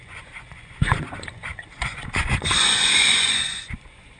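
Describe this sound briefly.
A scuba diver breathing through a regulator underwater.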